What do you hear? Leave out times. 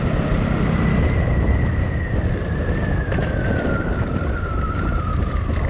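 Motorcycle engine running under way on a rough gravel road, with wind buffeting the microphone and a few knocks from bumps. The engine note holds steady.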